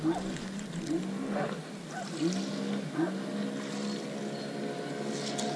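Motorboat engine running steadily with a low hum, its pitch dipping and rising slightly, with a few short chirps over it.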